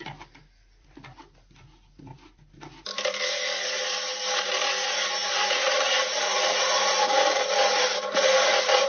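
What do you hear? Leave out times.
Wood lathe spinning with a gouge cutting the turning wood.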